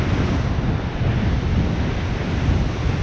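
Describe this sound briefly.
Heavy wind buffeting on the microphone from cycling at about 12 km/h, over the steady wash of surf breaking on the shore.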